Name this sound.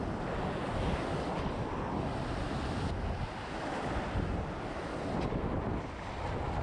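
ocean surf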